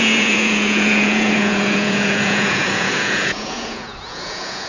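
Twin electric ducted fans of a large RC Gloster Meteor model running during a taxi test: a loud, steady whine over rushing air, its pitch shifting a little with the throttle. About three and a half seconds in it drops sharply to a much quieter level as the fans are throttled back.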